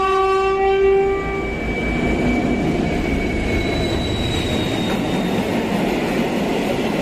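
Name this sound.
freight train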